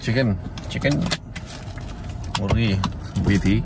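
Snatches of speech inside a car, with a cluster of sharp clicks about a second in.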